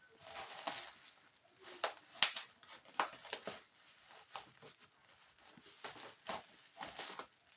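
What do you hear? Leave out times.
Scissors snipping and cutting through a parcel's black plastic wrapping and packing tape, the plastic crackling and tearing in irregular snaps.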